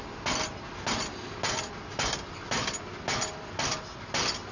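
Mallet striking a metal part of a Brunswick pinsetter, about a dozen steady blows roughly two a second, each with a short metallic ring.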